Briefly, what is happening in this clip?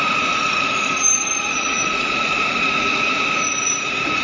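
High-speed bar-to-bar peeling machine running with a steady, high-pitched whine.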